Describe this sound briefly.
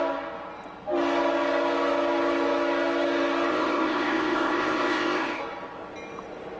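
Kansas City Southern diesel locomotive's multi-note air horn sounding long, long, short, long, the standard warning for a grade crossing.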